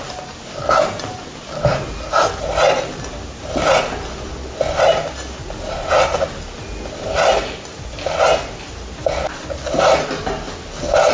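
Kitchen knife slicing through a rolled lavash flatbread into thin strips, each cut ending with a knock on a wooden cutting board, at roughly one cut a second.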